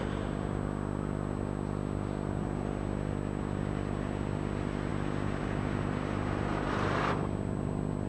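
Steady low hum, with a rushing swell that builds and then drops about seven seconds in.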